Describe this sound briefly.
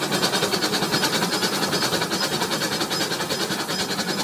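Remote-control Rail King toy train running on plastic track, its wheels and cars making a fast, even clatter that slowly fades as the train passes.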